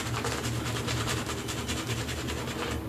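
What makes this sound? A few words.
shaving brush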